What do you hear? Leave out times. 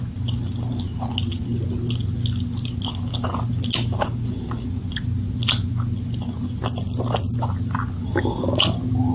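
A person eating a burger close to the microphone, with chewing and biting.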